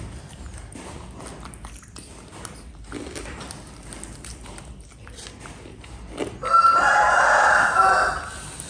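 A rooster crows once, loud and lasting about a second and a half, starting about six and a half seconds in. Before it, only faint clicks and smacking of people eating.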